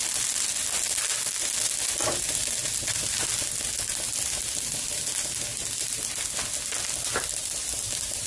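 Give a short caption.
Dosa sizzling in oil on a cast iron pan: a steady high hiss dotted with many tiny crackles, slowly fading as it cooks.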